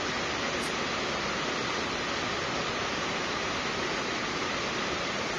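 Steady, even hiss of background noise, with no other sound on top.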